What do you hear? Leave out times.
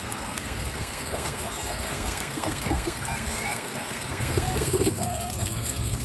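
A herd of guinea pigs munching lettuce leaves together: a steady mass of crunching and rustling in the straw.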